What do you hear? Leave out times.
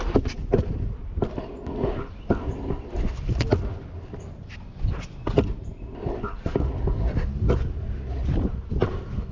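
Stunt scooter wheels rolling over concrete pavement: a steady low rumble broken by repeated sharp clacks.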